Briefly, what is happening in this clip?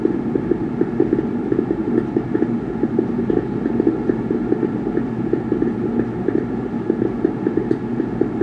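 Fireworks display played through a television speaker: a dense, muffled rumble of blurred bangs and crackle with no single shot standing out.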